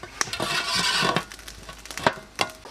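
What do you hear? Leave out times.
Aluminium steamer pot and lid being handled.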